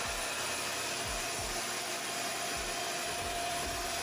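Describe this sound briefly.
RevAir reverse hair dryer running steadily, drawing air and hair into its suction wand like a vacuum cleaner: an even whooshing rush with a steady whine.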